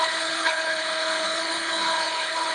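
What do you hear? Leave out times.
Isel CNC milling machine's spindle running with a steady whine while an end mill cuts into a block of aluminium.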